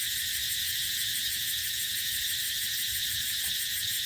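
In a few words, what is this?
insects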